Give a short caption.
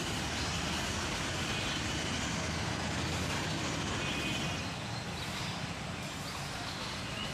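Road traffic noise: a motor vehicle going past.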